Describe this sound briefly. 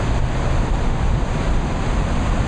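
Steady rushing noise of a flood-swollen river in spate, mixed with gusty wind buffeting the microphone.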